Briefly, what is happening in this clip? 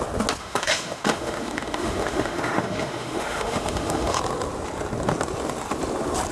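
Skateboard urethane wheels rolling on concrete, broken again and again by sharp wooden clacks of the board's tail popping and the board landing.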